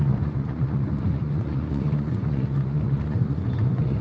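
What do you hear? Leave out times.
Steady low road and engine rumble of a car driving, heard from inside the cabin.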